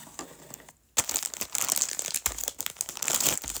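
Plastic packaging crinkling and rustling close to the microphone, fainter at first and then loud and busy from just over a second in.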